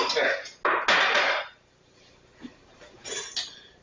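A kitchen knife and metal dishes clinking and clattering. There is a sharp knock, then the loudest clatter about a second in, and a shorter rattle near the end.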